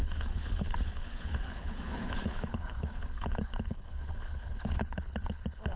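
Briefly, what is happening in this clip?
Heavy wind rumble on the microphone, with irregular knocks and clatters throughout, as of a snowboard sliding and chattering over hard snow.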